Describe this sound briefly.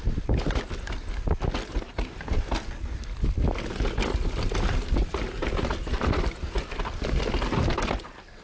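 Mountain bike descending a rough dirt trail at speed: tyres rolling and skidding over dirt and roots, with the chain and frame rattling and wind buffeting the mounted action-camera microphone, in a dense, irregular clatter with many sharp knocks.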